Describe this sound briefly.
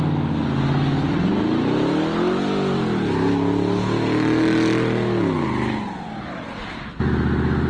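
Lifted Chevrolet Silverado pickup's engine revving up and falling back again and again as the truck spins its tyres in a burnout and donuts on wet pavement.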